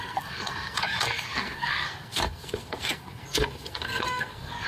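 Two-handled clamshell post-hole digger with steel blades being jabbed into mulch-covered soil while digging a hole: a series of sharp chopping strikes, the two loudest about two and a half and three and a half seconds in, with crunching of mulch and dirt between.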